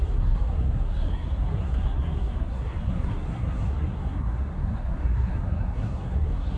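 Street ambience: a steady low rumble of traffic.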